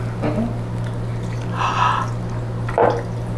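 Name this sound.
drink dispenser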